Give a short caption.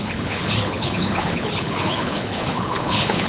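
Small birds chirping: many short, scattered chirps over a steady background hiss.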